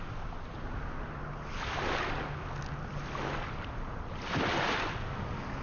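Rushing wind and water noise that swells every couple of seconds, with a faint low hum in the background.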